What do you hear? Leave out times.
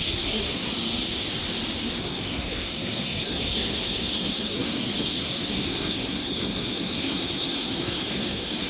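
TIG welding arc on a carbon steel pipe joint, a steady hiss over a constant low hum.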